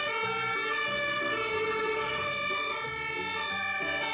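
Two-tone sirens of a German fire engine and ambulance setting out on an emergency call. Several sirens overlap, their high and low notes alternating.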